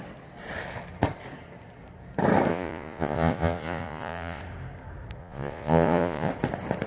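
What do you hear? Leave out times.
Aerial fireworks display.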